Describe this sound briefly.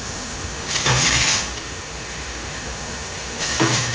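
CNC laser cutting machine cutting a patterned steel door sheet.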